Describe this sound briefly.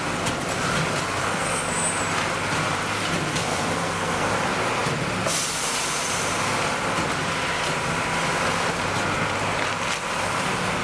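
Police water cannon truck running with its water jet spraying: a steady engine and pump drone under a loud, continuous rush of water, with a few sharp clicks here and there.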